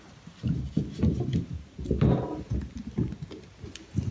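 Handling noises of a plastic Speedfit push-fit tee being twisted by hand to lock it onto copper pipe: soft irregular rubbing and knocks, with one sharp click about two seconds in.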